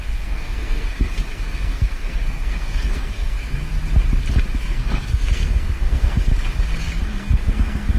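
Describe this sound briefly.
Inflatable boat under way: its motor running, the pitch rising a few times, under a heavy rumble of wind buffeting the microphone.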